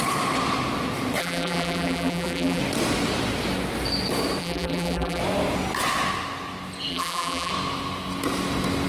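Pickleball paddles striking a plastic pickleball during a rally: a series of sharp pocks at irregular intervals of about one to two seconds, each with a short ringing tone and echoing in a large gym hall.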